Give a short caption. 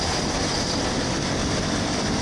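Honda CB 250F Twister's single-cylinder engine running while riding at road speed, with steady wind rush over the microphone.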